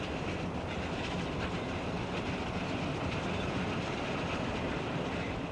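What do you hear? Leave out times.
Southern Pacific 4449, an oil-fired steam locomotive, running at speed. Its steam whistle sounds several tones at once.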